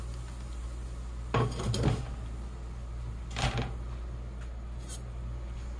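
A frying pan and spatula clattering as cooked chicken pieces are scraped out onto a plastic cutting board and the pan is set down on the stove top: a few short knocks about two seconds apart over a steady low hum.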